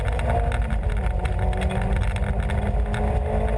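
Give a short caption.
Rally car's engine heard from inside the cabin, driven hard: the revs climb and fall back again and again through gear changes.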